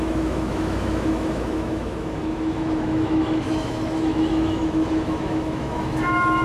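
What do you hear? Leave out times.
Tram running with a steady hum and rumble.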